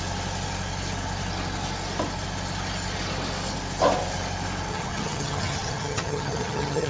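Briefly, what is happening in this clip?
Electric gear motor of a garri frying machine running, driving the stirring paddle through bevel and spur gears around a steel pan of cassava mash: a steady hum with gear and stirring noise that swells and eases a few times.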